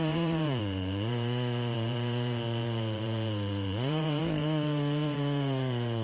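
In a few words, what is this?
chainsaw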